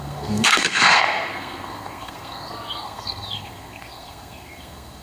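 A single .22 LR rifle shot about a second in: a sharp crack with an echo that trails off over about a second. Faint bird chirps follow.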